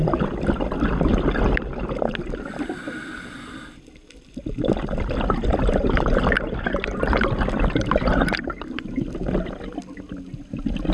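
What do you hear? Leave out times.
Diver breathing underwater, heard through a GoPro housing.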